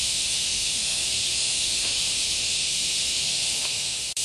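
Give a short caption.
Dense, steady, high hissing chorus of insects in tropical vegetation.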